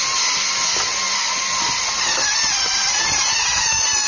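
LEGO Mindstorms NXT robot's geared servo drive motors whining steadily as it drives, the pitch wavering and shifting about two seconds in.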